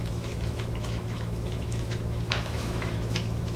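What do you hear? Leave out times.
Close-miked chewing of fried chicken: wet mouth sounds with scattered sharp clicks and smacks, over a steady low hum.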